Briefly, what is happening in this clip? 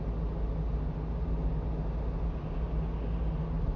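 Steady engine drone and tyre rumble heard inside the cab of a 1-ton delivery truck cruising on a highway.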